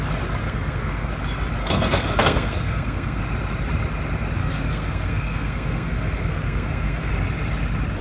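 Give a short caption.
Steady low rumble of heavy diesel machinery running on a construction site.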